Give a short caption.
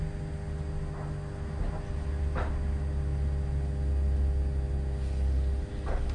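Interior of a Class 317 electric multiple unit on the move.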